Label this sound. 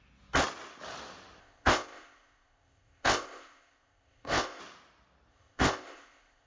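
pistol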